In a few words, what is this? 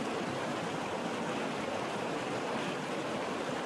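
river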